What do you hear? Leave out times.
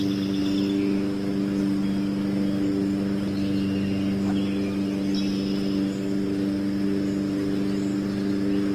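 A steady low hum made of several even tones, like a running motor, runs throughout under a high, steady insect drone.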